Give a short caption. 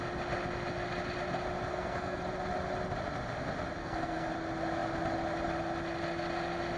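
Motorcycle engine running under way.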